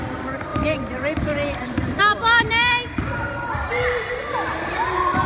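A basketball dribbling on a hardwood gym floor, with a quick run of high sneaker squeaks about one and a half seconds in as the loudest part. Spectators' voices carry in the echoing gym.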